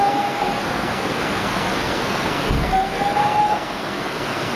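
Tsunami floodwater rushing and churning over the ground in a steady, heavy roar of moving water. A faint, slightly rising wail comes through twice, near the start and about three seconds in.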